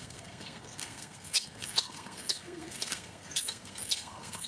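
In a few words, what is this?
animal calls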